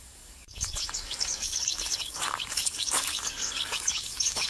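European goldfinches twittering in quick, high chirps, starting abruptly about a second in, with scattered sharp clicks and rustles close by.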